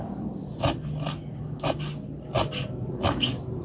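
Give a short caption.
Chef's knife chopping fresh cilantro on a wooden cutting board.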